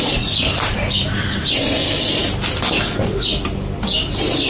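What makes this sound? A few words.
spray can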